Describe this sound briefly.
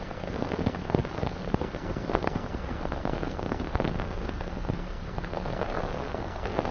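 Heavy rain falling steadily on wet pavement and street: a dense, even hiss of drops with a low rumble underneath.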